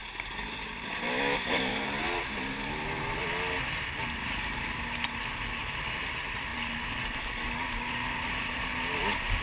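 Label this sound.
dirt bike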